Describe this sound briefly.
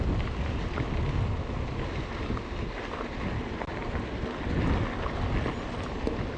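Wind buffeting a GoPro action camera's microphone during a mountain-bike ride: a steady, rumbling rush of noise.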